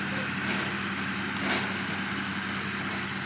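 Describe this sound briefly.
An engine running steadily at idle, a constant low hum.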